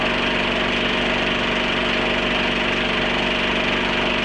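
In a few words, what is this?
hum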